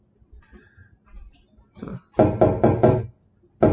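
An egg being tapped against a hard edge to crack its shell: four quick ringing knocks, then one more near the end.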